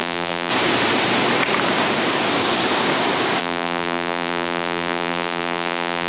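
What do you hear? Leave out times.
Ocean surf washing among shoreline rocks: a steady rushing hiss that swells and eases slightly.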